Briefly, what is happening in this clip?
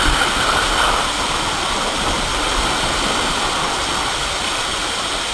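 Steady rush of wind over the microphone of a camera moving downhill on skis.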